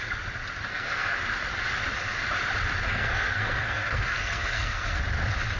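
Water rushing steadily along the hulls of a Tornado catamaran sailing at speed, with wind rumbling on the microphone that grows a little stronger partway through.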